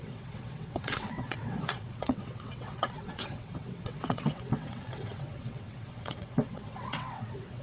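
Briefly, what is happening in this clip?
Hands tossing small anchovies through flour in a stainless steel mixing bowl, with scattered light clicks and taps of fish, fingers and bowl rim against the metal.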